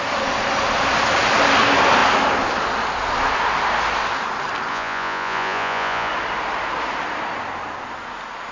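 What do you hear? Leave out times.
Road traffic: cars passing one after another on the road alongside, each a swell of tyre and engine noise that rises and fades.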